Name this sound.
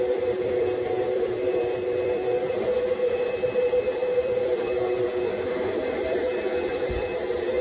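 shop vacuum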